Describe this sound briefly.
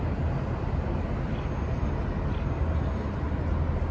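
City street traffic noise: a steady wash of passing vehicles with a deep, continuous low rumble.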